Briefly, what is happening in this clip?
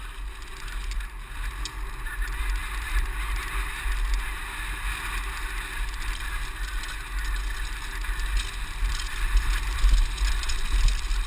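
On-bike audio of a mountain bike riding down a dirt trail.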